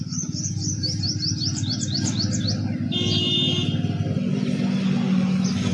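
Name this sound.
bird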